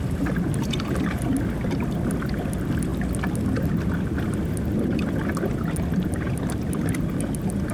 Vinišće, Kroatien - Vinišće - quay wall
Vinišće - quay wall. [I used an MD recorder with binaural microphones Soundman OKM II AVPOP A3]
Vinišće, Croatia, 16 August 2008